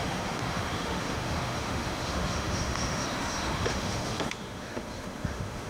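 Diesel freight locomotives passing with a steady rumble, with a few sharp clicks and birds chirping in the middle. The sound turns quieter and thinner about four and a half seconds in.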